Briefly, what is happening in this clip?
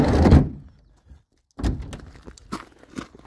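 Camera-handling rustle and knocks from the camper's interior fittings.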